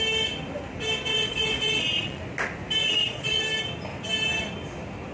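A vehicle horn sounding in a run of short toots, about eight of them over four and a half seconds, each on one steady pitch. A single sharp click falls about halfway through.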